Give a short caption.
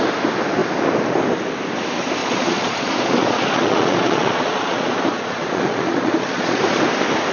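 Small waves breaking and washing up a sandy beach: a steady wash of surf.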